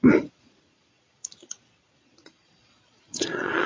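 A few faint, sharp clicks over a quiet call line, two of them close together about one and a half seconds in, followed by a soft breath just before speech resumes.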